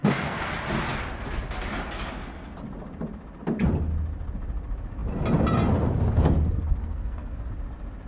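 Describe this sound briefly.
Scrap metal thrown from a pickup bed onto a scrap pile, clattering and crashing in repeated bursts.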